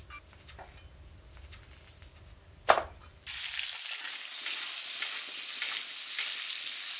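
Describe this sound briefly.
A cleaver chopping through a green-skinned squash on a cutting board: a few sharp knocks.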